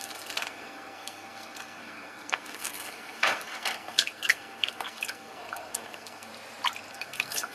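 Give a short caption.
Hands working a skein of salmon roe in a basin of water to separate the eggs: irregular bursts of small splashes and drips as the roe is squeezed and rubbed under water.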